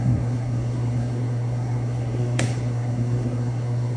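A steady low hum with a single sharp click about two and a half seconds in.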